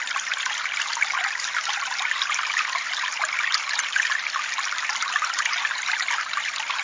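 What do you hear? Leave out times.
Gentle stream flowing and trickling.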